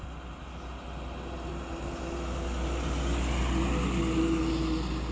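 Bulk cement tanker truck driving past: engine rumble and tyre noise build as it approaches, loudest about four seconds in, then ease slightly as it goes by.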